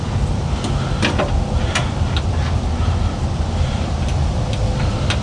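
A few light, sharp clicks and taps spread over several seconds, over a steady low rumble.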